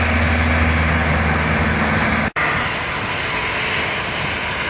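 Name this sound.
jet engine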